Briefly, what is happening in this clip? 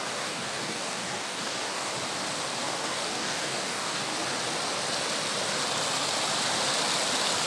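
Shallow stream running over rocks and pebbles.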